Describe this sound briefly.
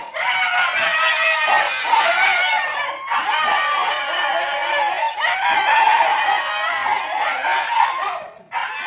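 A group of dogs, a husky among them, vocalising excitedly together.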